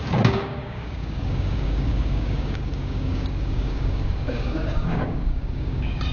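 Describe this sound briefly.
Ram 2500 pickup's engine running at low speed as the truck creeps onto a two-post lift.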